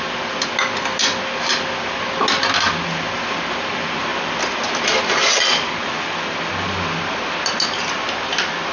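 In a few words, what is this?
cooking pot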